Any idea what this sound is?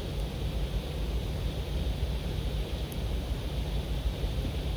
Soundscapes > Indoors
UPF Library
I recorded these samples inside the Pompeu Fabra University Library on the Ciutadella campus in Barcelona during a late afternoon study period. The space is naturally quiet, with soft HVAC hum.
library, indoors, quietbarcelona